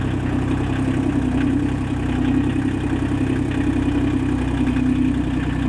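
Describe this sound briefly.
Tractor engine running steadily while the tractor drives with a log on its front pallet forks, heard from the driver's seat.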